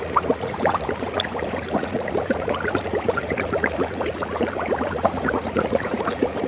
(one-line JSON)
{"title": "heinerscheid, cornelyshaff, brewery - heinerscheid, cornelyshaff, fermentation", "date": "2011-09-12 17:57:00", "description": "Now we are in the cellar of the building were the freshly brewed beer is filled in several tanks and proceeds the alcoholic fermentation process. Listen to the the sound of the fermentation process.\nHeinerscheid, Cornelyshaff, Brauerei, Fermentation\nJetzt sind wir im Keller des Gebäudes, wo das frisch gebraute Bier in einige Tanks gefüllt wird und der alkoholische Fermentationsvorgang durchgeführt wird. Lauscht auf das Geräusch des Fermentationsvorganges.\nHeinerscheid, Cornelyshaff, fermentation\nNous sommes maintenant dans la cave du bâtiment où la bière fraîchement brassée est remplie dans diverses cuves et où se produit le processus de fermentation. Écoutons le bruit du processus de fermentation.", "latitude": "50.10", "longitude": "6.09", "altitude": "525", "timezone": "Europe/Luxembourg"}